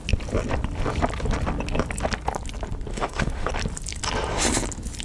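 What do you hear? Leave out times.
Close-miked mukbang eating of spicy cold noodles: wet slurping, chewing and sticky mouth sounds.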